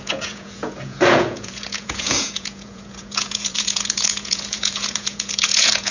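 Foil Pokémon booster pack crinkling and tearing as it is ripped open by hand, with a sharper knock about a second in and a faint steady hum underneath.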